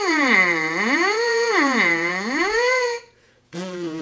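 A trumpet mouthpiece buzzed on its own: a loud, duck-like pitched buzz that swoops down low and back up twice, then stops about three seconds in.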